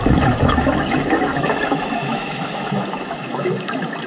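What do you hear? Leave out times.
Scuba diver breathing through a regulator, heard underwater.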